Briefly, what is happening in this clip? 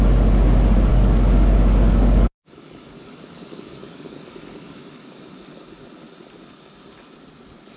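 Lake launch under way.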